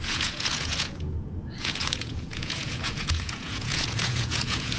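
Thin plastic crinkling and rustling in irregular bursts as disposable plastic gloves handle a raw sea bream fillet, with a low steady hum underneath.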